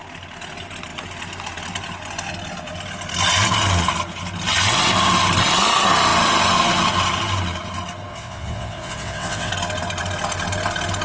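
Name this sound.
car engine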